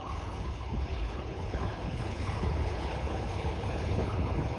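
Osaka Metro Midosuji Line subway train running past the platform: a loud low rumble with rattling and clicking from the wheels and cars.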